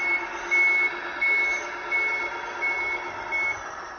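RC truck sound module playing a reversing beeper, about six evenly spaced beeps of one pitch that stop about three and a half seconds in, over its steady truck engine sound.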